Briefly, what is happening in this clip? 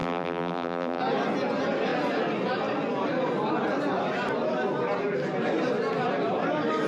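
Many men talking at once: steady overlapping chatter of a crowded room.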